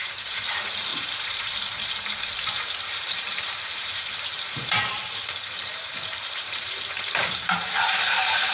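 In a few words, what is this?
frying pan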